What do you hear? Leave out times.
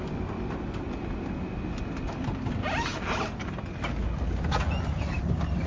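Steady low rumble of a car running, heard from inside the cabin.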